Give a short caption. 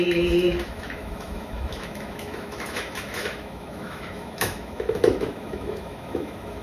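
Scattered light clicks and knocks of kitchen items being handled and put away.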